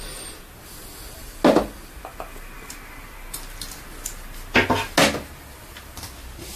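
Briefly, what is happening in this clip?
Handling noise from a printer's coiled power cord and plug being unwrapped: about half a dozen sharp clicks and knocks.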